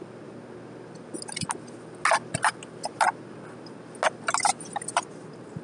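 Paper and packaging being handled: a scatter of short, sharp crinkles and clicks that begins about a second in, after a quiet start.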